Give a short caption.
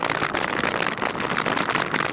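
Mountain bike with knobby tyres riding down a dirt singletrack: tyre noise on dirt and gravel with continual rattling and clatter of the bike over bumps.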